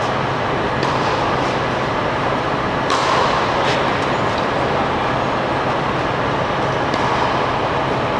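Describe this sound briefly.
Tennis rally.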